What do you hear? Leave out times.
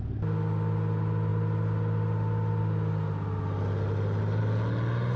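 Diesel pickup engine pulling hard on a chassis dyno, its pitch climbing slowly and steadily as the revs rise under load.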